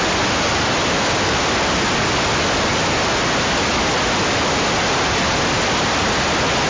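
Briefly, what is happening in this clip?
Loud, steady static hiss filling the whole sound track with no change, drowning out any speech: the signal of a broken audio feed rather than any sound in the room.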